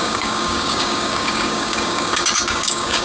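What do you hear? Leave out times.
Small metallic clicks and clinks of a soldering iron and hand tool working on a circuit board while shorted capacitors are desoldered, over a steady background hum. The clicks come scattered.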